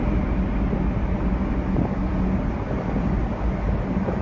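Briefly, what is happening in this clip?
Wind buffeting the microphone over the steady low drone of a large car ferry's engines, heard from the open deck.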